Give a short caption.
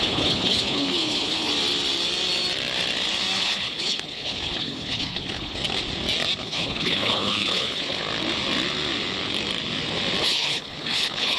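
Motocross dirt bikes racing, heard from on board one bike. Its engine revs hard and rises and falls in pitch through the gears, with other bikes' engines close by. The throttle comes off for a moment a few times.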